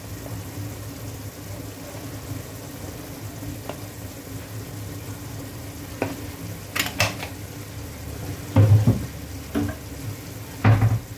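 Tomato, pepper and eggplant mixture sizzling in a frying pan over a steady low hum, with a handful of sharp knocks as a wooden spoon stirs and strikes the pan, the loudest a little past the middle.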